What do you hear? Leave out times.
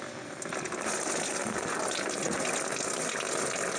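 Green engine coolant draining out of a partly removed water pump and splashing into a drain pan. It starts as a thinner trickle.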